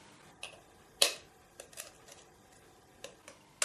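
A raw egg being tapped to crack its shell: a handful of sharp taps, the loudest about a second in and another just before the end.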